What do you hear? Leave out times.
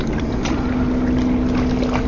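Boat motor running steadily at trolling speed, a constant hum over low rumble, with a few faint scattered ticks.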